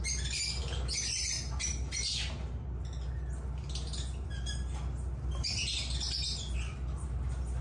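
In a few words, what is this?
lovebird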